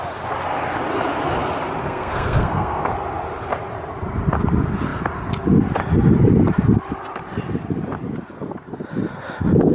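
Wind buffeting the microphone in irregular gusts, with low rumbling blasts heaviest in the middle of the stretch.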